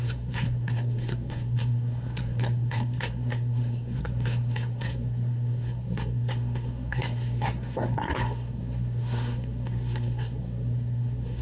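A tarot deck being shuffled by hand: a run of quick, irregular clicks and flicks of card stock, with a louder flurry a little past the middle.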